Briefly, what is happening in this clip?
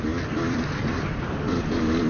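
Two-stroke dirt bike engine under hard riding, revving up and falling back again and again as the throttle is opened and shut on a motocross track.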